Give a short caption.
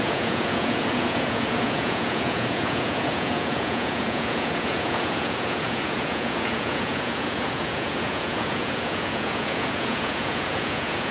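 Heavy rain falling steadily.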